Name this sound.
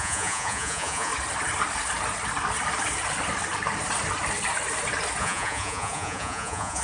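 water outlet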